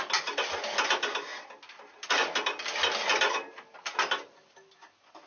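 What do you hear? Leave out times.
Early Kohler K-series single-cylinder engine being cranked by its electric starter in repeated bursts without starting.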